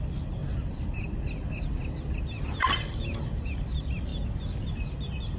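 Miken Freak Primo slowpitch softball bat hitting a pitched softball once, about two and a half seconds in: a sharp ping that rings briefly. Birds chirp throughout.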